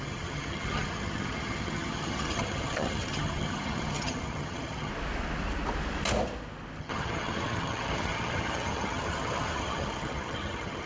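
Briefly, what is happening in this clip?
A car engine running amid steady street noise, broken by a few sharp knocks.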